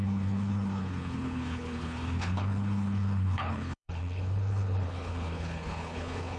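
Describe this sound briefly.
Steady low mechanical hum like a motor running, its pitch wavering slightly.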